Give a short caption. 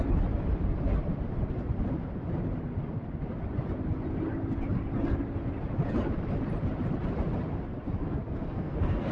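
Motorcycle under way at road speed: wind rushing over the helmet microphone, with the engine and road noise running underneath.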